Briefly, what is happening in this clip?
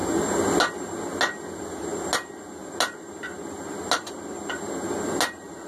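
Blacksmith's hand hammer striking a red-hot steel bar laid over a hardy cutoff tool in the anvil, cutting the bar off.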